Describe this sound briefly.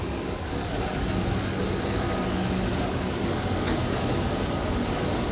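Steady mechanical din of tire-retreading workshop machinery.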